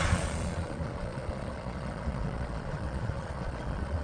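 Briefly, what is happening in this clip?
Diesel engine of a Peterbilt 388 tractor truck running at low speed and idling with a steady low rumble.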